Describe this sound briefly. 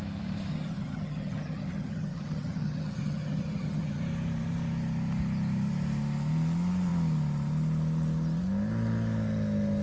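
Ferrari sports-car engines passing at low speed.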